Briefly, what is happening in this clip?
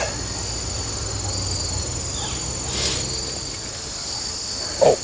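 Steady high chirring of crickets.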